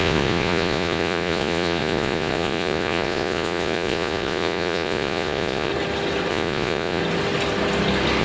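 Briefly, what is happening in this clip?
Aquarium filter or pump running.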